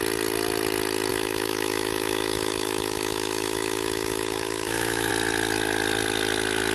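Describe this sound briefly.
187 cc motorcycle engine running under load, driving a chain-coupled self-priming water pump.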